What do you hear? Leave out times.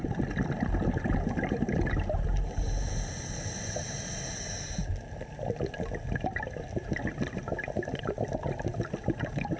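Scuba diver's regulator breathing heard underwater.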